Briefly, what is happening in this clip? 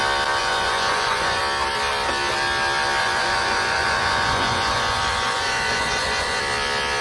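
Corded electric dog-grooming clippers running with a steady, unchanging hum as the blade clips through a poodle's curly coat.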